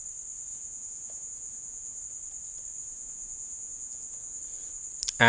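A steady high-pitched whine, one constant tone, over faint hiss.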